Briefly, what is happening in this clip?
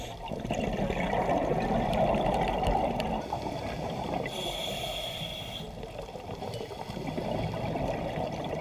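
Scuba diver breathing through a regulator underwater.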